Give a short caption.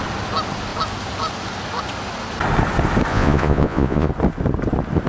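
Car driving, with road noise and wind on the microphone.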